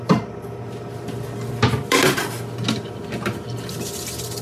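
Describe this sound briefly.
Kitchen prep sounds: pans and bakeware clattering and knocking as they are handled and set down, with several stretches of hiss like running water or crinkling plastic, over a steady low hum.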